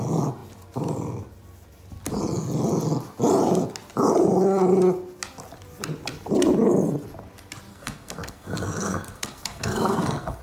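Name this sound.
dog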